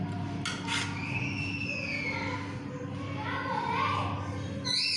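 Two light clicks of a knife against a steel plate, then high bird calls: one long falling call about one and a half seconds in, and loud squawks near the end. A steady low hum runs underneath.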